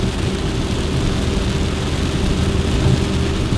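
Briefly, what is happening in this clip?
Suzuki Jimny's engine and road noise heard inside the moving car: a steady engine drone with a constant hum of tyres on the road, broken by a few short thumps.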